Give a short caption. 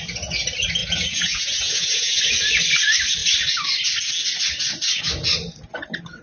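A flock of budgerigars chattering and chirping, with the flapping of wings as birds fly in and land.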